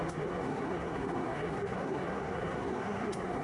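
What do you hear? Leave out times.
NJ Transit GP40PH-2 diesel locomotive's 16-cylinder EMD 645 two-stroke engine running steadily close by as the train draws to a stop at the platform.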